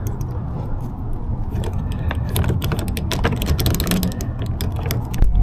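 Small plastic clicks and rattles of a scooter's handlebar throttle being worked loose and taken off. A single loud thump comes near the end.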